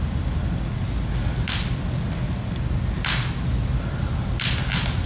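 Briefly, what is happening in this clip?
Bare feet slapping on a polished hardwood floor: four short sharp slaps, the last two close together, over a low steady room rumble.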